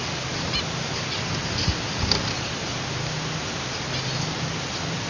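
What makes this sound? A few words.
zebra finch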